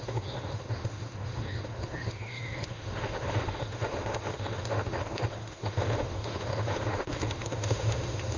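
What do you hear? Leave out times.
Wood fire crackling: many scattered sharp pops and snaps over a steady low rumble, with birds calling faintly in the background.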